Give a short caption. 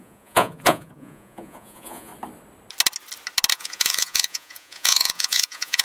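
Wood chisel chopping out the waste between saw kerfs in a pine block.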